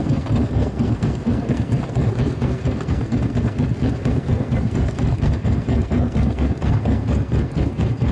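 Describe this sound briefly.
Jaw crusher running under load: a steady low machine drone with constant rapid crunching and cracking as stone is broken between the corrugated jaw plates.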